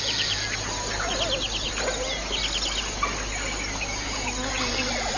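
Dawn chorus in the African bush: several birds calling, with short chirps and quick repeated trills, over a steady high insect drone.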